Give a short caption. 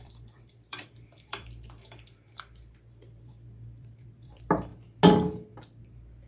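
Wet marinated raw mutton being spooned from a glass bowl into an oiled pot.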